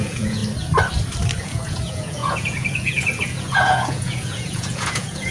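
Chickens clucking in short calls a second or so apart, with higher bird chirps between them, over a steady low hum.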